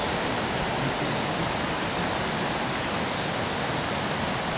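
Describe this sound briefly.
Steady rush of flowing water from a nearby stream, slowly growing fainter.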